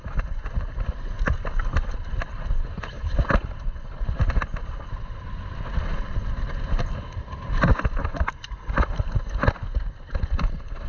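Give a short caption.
A YT downhill mountain bike running fast down a rocky dirt trail: steady rushing noise from wind on the microphone and tyres on dirt, broken by frequent sharp knocks and clacks as the bike hits rocks and bumps.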